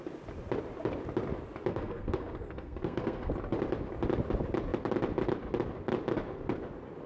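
Fireworks going off in a display: a rapid run of sharp cracks and bangs over a low rumble, thickest from about two seconds in until shortly before the end.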